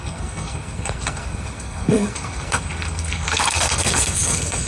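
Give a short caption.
A fox eating from a metal bowl: faint chewing and scattered clicks.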